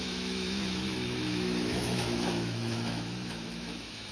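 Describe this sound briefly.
Boeing 787 Dreamliner's jet engines running at taxi power as the airliner rolls past close by.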